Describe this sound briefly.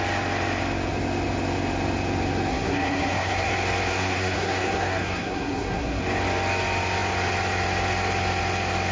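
DeWalt pancake air compressor's electric motor and pump running steadily as the tank fills.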